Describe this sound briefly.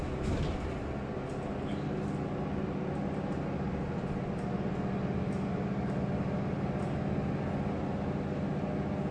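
Mercedes-Benz O530 Citaro city bus heard from inside the cabin while under way.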